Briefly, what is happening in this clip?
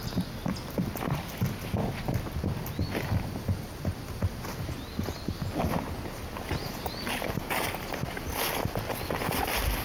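Hoofbeats of a horse trotting on soft dirt and grass.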